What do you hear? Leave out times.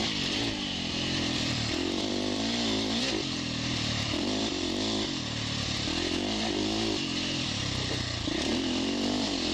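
2011 KTM 450SX four-stroke single-cylinder motocross engine being ridden hard, its revs rising and falling repeatedly with throttle and gear changes.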